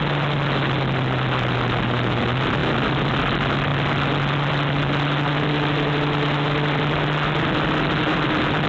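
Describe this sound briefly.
Off-road buggy's engine running while driving along a gravel track. Its pitch drifts up and down a little with the throttle. Underneath is a steady rushing noise of tyres on gravel and wind.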